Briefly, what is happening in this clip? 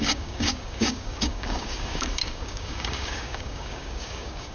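A cat licking and shifting about in a blanket-lined wire bike basket: scattered soft clicks and rustles.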